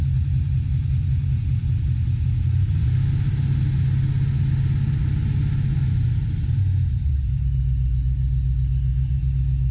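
Chevrolet 350 small-block V8 idling steadily with a deep low rumble; the idle note shifts slightly about 3 seconds in and again about 7 seconds in.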